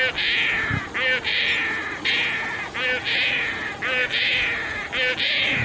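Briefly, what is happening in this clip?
Juvenile painted stork begging.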